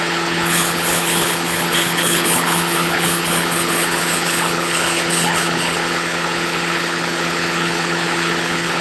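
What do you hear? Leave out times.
A steady low electrical hum.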